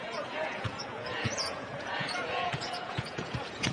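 A basketball being dribbled on a hardwood court, several separate bounces, over the steady noise of an arena crowd.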